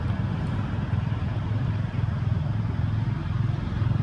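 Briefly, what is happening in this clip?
Steady low engine rumble, like a motor vehicle running, at an even level throughout.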